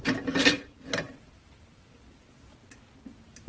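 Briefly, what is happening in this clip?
Irregular light clicks and taps of a small hand tool and thin shims being worked into a flyball governor on an engine flywheel.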